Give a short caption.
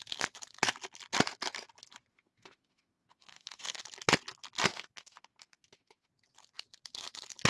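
Foil wrappers of Donruss basketball card packs being torn open and crumpled by hand, a crinkling and tearing that comes in four bouts with short pauses between them.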